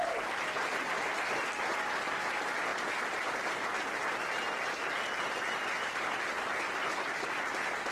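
Crowd applauding steadily, with a single cheer rising over it near the start.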